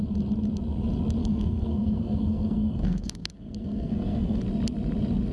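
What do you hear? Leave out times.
Wind buffeting and tyre rumble on the mic of a bike-mounted GoPro, a steady low roar with scattered rattling clicks from bumps in the path.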